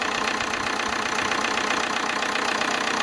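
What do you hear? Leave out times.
Opel Zafira's 1.9 CDTi 8-valve four-cylinder diesel (Z19DT) idling steadily while still cold, shortly after a cold start at −6 °C.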